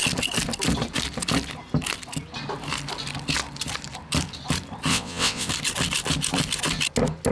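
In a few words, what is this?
fish scaling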